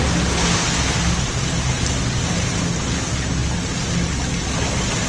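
A splash into the pool right at the start, then the steady, echoing hiss of an indoor diving pool hall.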